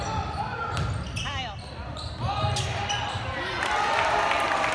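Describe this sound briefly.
Basketball being dribbled on a hardwood gym court during play, with players' and onlookers' voices echoing around the hall.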